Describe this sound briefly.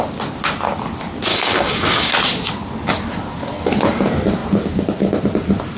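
Glossy catalogue pages being handled: a few soft swishing page turns, and between them many light taps and rustles of fingernails and hands on the paper.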